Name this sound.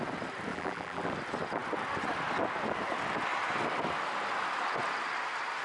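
bicycle riding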